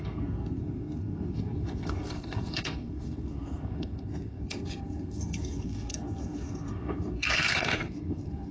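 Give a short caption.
Scattered sharp clicks and taps of small plastic model-kit parts and hand tools being handled on a workbench.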